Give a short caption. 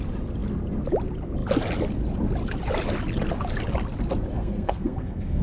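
Water sloshing and splashing against a boat hull.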